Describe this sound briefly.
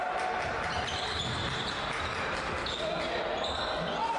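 Basketball game sound in an echoing arena: a ball bouncing on the court amid voices from players and spectators.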